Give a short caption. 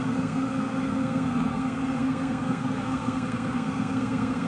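JCB crawler excavator's diesel engine running steadily under load.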